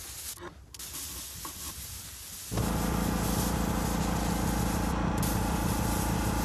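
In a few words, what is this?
airbrush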